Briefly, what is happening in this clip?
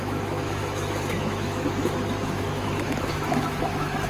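Water trickling and splashing through an aquarium's trickle filter, running from a perforated PVC pipe manifold onto filter wool and down through the bio-media, over a steady low hum.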